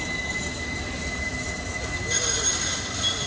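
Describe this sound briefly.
Istanbul T1 tram running.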